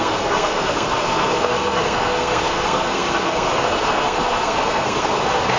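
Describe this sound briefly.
Non-woven bag loop handle cutting machine running steadily, a continuous dense mechanical clatter with a faint steady hum underneath.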